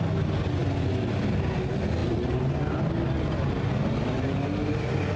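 Several four-cylinder demolition derby car engines running and revving, their pitch rising and falling as the cars push against each other.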